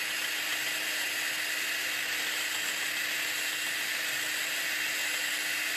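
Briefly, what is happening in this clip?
Electric hand mixer running steadily, its twin beaters whisking chilled whipping cream in a glass bowl as it starts to froth; an even motor hum with a whirring whine above it.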